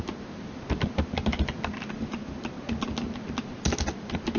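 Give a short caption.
Typing on a computer keyboard: irregular runs of key clicks.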